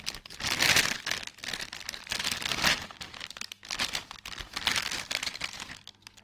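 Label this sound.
chip packet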